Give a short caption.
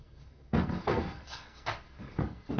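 A run of knocks and clunks on a wooden board: a wooden cupboard door and a plastic paint tray being set down on a plywood work surface.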